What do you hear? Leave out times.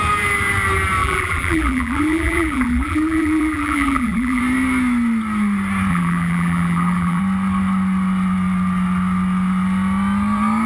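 Yamaha YZF-R6's inline-four engine on track.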